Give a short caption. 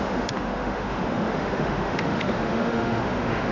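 Steady rushing background noise with a few faint clicks.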